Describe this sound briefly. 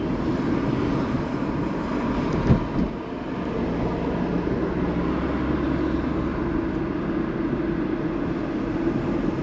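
A car driving in town, heard from inside the cabin: steady low engine and road noise.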